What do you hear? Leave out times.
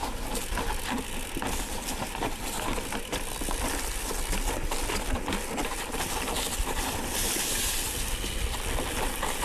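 Mountain bike ridden uphill on a dirt singletrack, heard from the bike: a steady crunch of tyres over dirt and stones with frequent clicks and rattles from the bike, over a constant low rumble on the microphone.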